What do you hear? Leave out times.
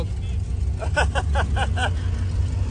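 GM Gen V L83 V8 in a 1972 Mazda RX-2, heard from inside the cabin.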